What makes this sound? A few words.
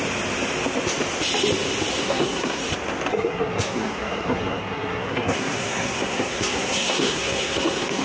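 foil transfer machine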